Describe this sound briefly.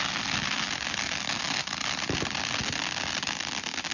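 Ground firework spraying sparks, crackling and hissing continuously with a few louder pops.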